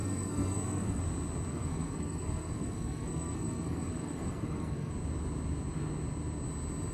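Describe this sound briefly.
Electric motor and propeller of a radio-controlled Yak-55 model plane, heard from on board.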